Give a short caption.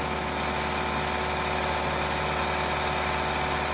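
2006 LeeBoy 8515 asphalt paver's diesel engine running steadily at idle.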